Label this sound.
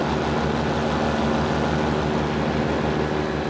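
paramotor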